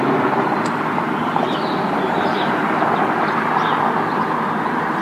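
Steady outdoor background rumble with no rise in level, and small birds chirping briefly several times over it.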